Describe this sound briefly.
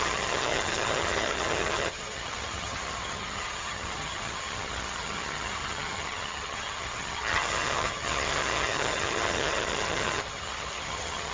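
Sawmill saw running steadily with a constant hum, with three louder stretches as the blade cuts through timber.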